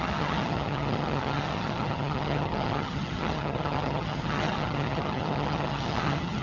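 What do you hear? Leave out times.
Steady rush of air over an amateur rocket's onboard camera microphone as it descends through the upper atmosphere.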